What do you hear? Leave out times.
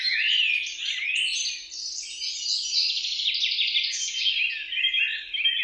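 Several songbirds singing and chirping at once, a dense run of overlapping high phrases that goes on with only brief lulls.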